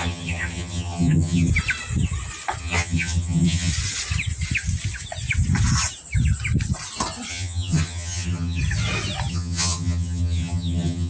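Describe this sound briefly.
Chickens clucking repeatedly.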